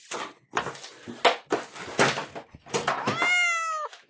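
Plastic packaging bags and box contents being handled on a table, with irregular crinkling rustles and knocks. About three seconds in, a single drawn-out pitched call, like a cat's meow, rises and then dips slightly before it cuts off.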